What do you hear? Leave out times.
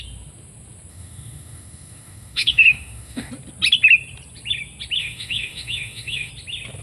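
Sooty-headed bulbuls (kutilang) calling.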